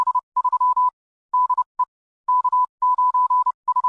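Morse code: a single steady beep keyed on and off in dots and dashes, sending the amateur radio sign-off "73 de K9SWX", with short pauses between the words.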